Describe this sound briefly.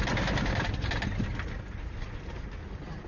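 Off-road safari vehicle driving on a dirt track, heard from inside the cabin.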